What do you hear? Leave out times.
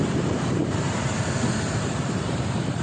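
Steady low rumble of a vehicle in motion, with wind noise on the microphone.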